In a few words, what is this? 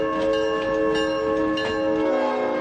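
train horn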